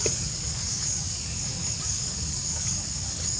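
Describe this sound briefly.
Steady, high-pitched insect chorus droning over a low rumble.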